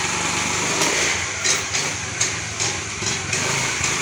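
Honda Activa scooter's small petrol engine running, idling and then pulling away, the sound lifting slightly about a second in.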